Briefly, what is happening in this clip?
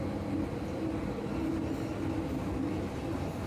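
MTR M-train heard from inside a passenger car while running between stations: a continuous rumble of wheels on rail under a steady drive tone.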